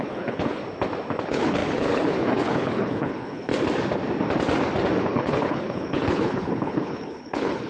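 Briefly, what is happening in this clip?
Aerial fireworks going off: many sharp bangs in quick succession over a dense, continuous crackle of bursts, easing briefly a few times.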